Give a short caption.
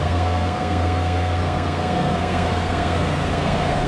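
Twin Suzuki DF200 four-stroke outboard motors being opened up to wide open throttle, pushing the boat onto plane.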